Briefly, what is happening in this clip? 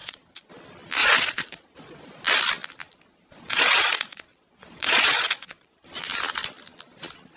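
A dried-clay imitation corn cob being broken and squeezed in the hands, crunching and crumbling.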